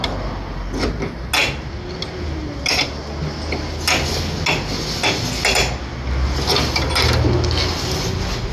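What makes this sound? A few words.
rooster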